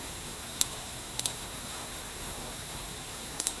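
A few scattered sharp clicks of a computer mouse and keyboard: one at the start, one just under a second in, a quick pair about one and a half seconds in, and another quick pair near the end.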